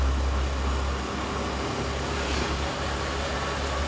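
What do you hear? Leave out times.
Motorcycle tricycle in motion: a steady low engine rumble mixed with road noise.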